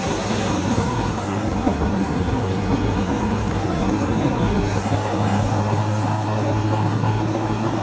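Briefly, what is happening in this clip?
Motorcycle engine running on the move, with wind and tyre noise from a wet road. The engine note rises slowly as the bike picks up speed.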